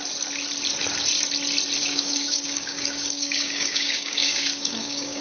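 Whey poured in a steady stream from a stainless steel pan into a cheese vat, splashing into the whey already there, topping it up so the cheese mould is covered.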